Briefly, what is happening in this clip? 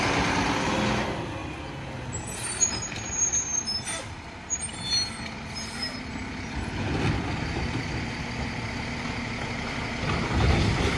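Mack LEU Labrie Helping Hand side-loader garbage truck running steadily.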